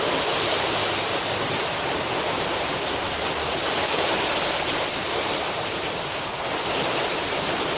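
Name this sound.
ambient noise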